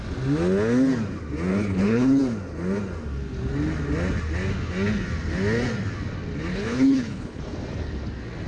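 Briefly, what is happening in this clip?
Polaris RMK 800 snowmobile's 800 cc two-stroke twin engine revving again and again under load in deep powder, its pitch climbing and dropping with each throttle blip, about a dozen times.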